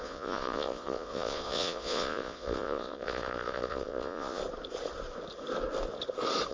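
Crackling and rustling of dry field cover, with scattered clicks, as someone walks through it. A short fast rattle comes about three seconds in, and a louder brief rustle near the end.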